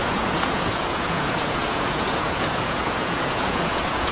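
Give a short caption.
Steady rain falling, an even hiss scattered with sharp ticks of single drops.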